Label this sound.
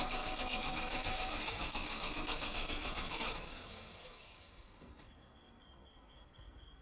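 car starter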